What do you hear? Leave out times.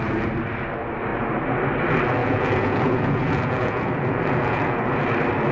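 A Sukhoi Su-30 fighter's twin jet engines run loud and continuously during a low, slow display manoeuvre, with a sweeping, phasing tone as the aircraft moves and frequent crackles.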